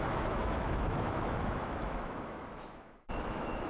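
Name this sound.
jet engine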